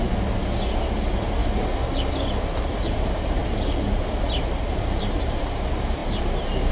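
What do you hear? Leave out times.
Outdoor ambience.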